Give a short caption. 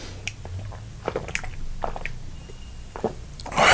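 Potato chips being chewed close to the microphone.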